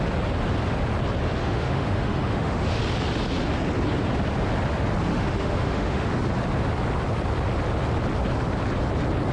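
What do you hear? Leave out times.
Wind buffeting the microphone of a camera on a moving motorcycle: a loud, steady rush, with the bike running underneath.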